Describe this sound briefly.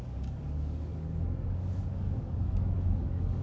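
Car engine and road noise heard from inside the cabin.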